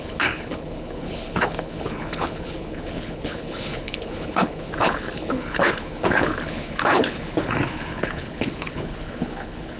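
Stunt scooter on homemade beech wheels with no bearings, moved over icy asphalt: irregular scrapes and clacks every second or so as the wooden wheels drag and knock.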